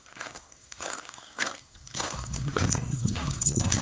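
Footsteps on a gravel track, an irregular crunching that is sparse at first and grows denser and louder about two seconds in.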